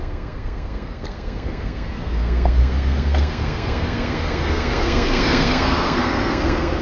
Ascolto il tuo cuore, città. I listen to your heart, city. Several chapters **SCROLL DOWN FOR ALL RECORDINGS** - Shopping in the time of COVID19
Wednesday March 11 2020. Following yesterday evening recording: walking in the square market at Piazza Madama Cristina, district of San Salvario, Turin the morning after emergency disposition due to the epidemic of COVID19.
Start at 11:50 a.m., end at h. 12:15 p.m. duration of recording 25'1O''
The entire path is associated with a synchronized GPS track recorded in the (kml, gpx, kmz) files downloadable here:
Torino, Piemonte, Italia, 11 March, ~12:00